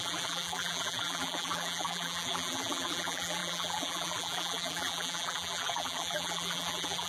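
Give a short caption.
Steady trickling and splashing of running water feeding a backyard koi pond.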